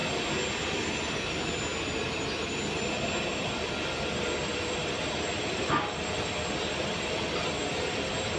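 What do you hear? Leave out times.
A machine running steadily and loudly, with a thin high whine that wavers slightly in pitch.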